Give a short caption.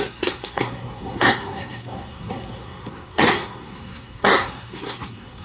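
A knife chopping raw chicken on a thick wooden chopping block.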